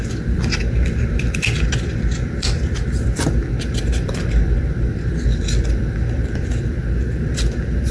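Glossy trading cards being shuffled by hand, one slid behind another, with scattered soft clicks and snaps of card edges and two sharper snaps about one and a half and two and a half seconds in. A faint steady high hum runs underneath.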